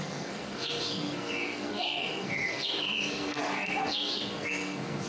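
Birds chirping repeatedly in short, high calls that drop in pitch, about two a second.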